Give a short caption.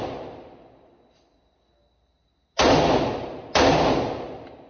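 Six shots from an FN 15 AR-15-type rifle, each with a long echoing decay. They come in uneven groups.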